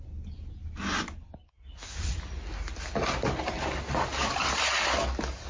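Rustling and scraping of plastic wrapping and cardboard packaging being handled, growing louder toward the end. The sound cuts out for a moment about one and a half seconds in.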